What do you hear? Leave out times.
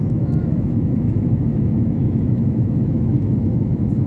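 Steady low rumble of jet engines and rushing airflow heard inside an airliner cabin in flight.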